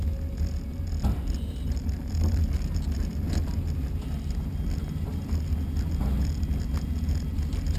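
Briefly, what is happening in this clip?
Wind rumbling on the microphone of a moving camera, with rolling road noise from travelling along pavement.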